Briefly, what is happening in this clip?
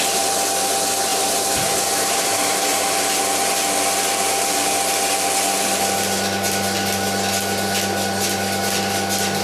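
Milking-parlour milking machine running: a steady vacuum hiss and hum as milk and air rush into the glass recorder jars.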